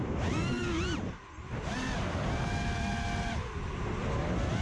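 FPV quadcopter's brushless motors and propellers whining, the pitch rising and falling in quick arcs as the throttle is punched and eased, then holding steady for about a second midway.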